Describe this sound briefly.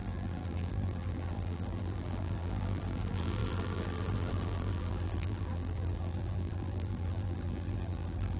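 Steady low hum of an idling engine, unchanging throughout.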